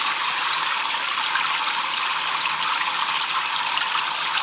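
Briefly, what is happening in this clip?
Kitchen faucet spray running steadily onto a standing parrot and into a stainless steel sink: an even, unbroken hiss of falling and splashing water.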